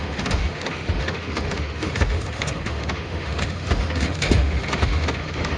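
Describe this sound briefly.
2 hp John Deere–sold Waterloo Boy Type H single-cylinder hit-and-miss engine running, a steady low rumble with frequent sharp clicks and knocks.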